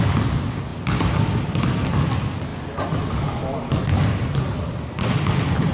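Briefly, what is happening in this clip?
Basketballs being dribbled and bounced on a hardwood gym floor: irregular sharp slaps, one after another, with indistinct voices under them.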